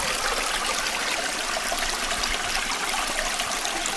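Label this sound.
river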